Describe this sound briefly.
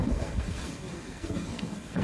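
Indistinct voices of people talking in the background.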